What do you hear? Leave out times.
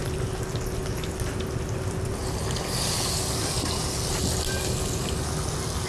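Battered chicken wings deep-frying in hot fat in a pan: a steady bubbling sizzle with scattered crackles and a few sharp clicks.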